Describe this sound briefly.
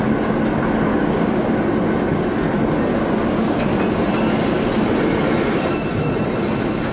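Steady machine noise in a locomotive wheel shop.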